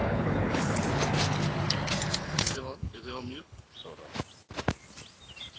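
A semi truck's diesel engine idling steadily, with keys jangling over it. About halfway through the engine sound drops away, leaving a short voice and a few clicks.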